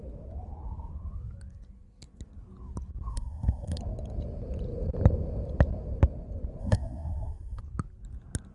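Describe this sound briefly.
Hands rubbing and cupping close over a sensitive ASMR microphone: a low rumbling rustle with scattered sharp crackles, and a hollow tone that sweeps up and down as the hands shift.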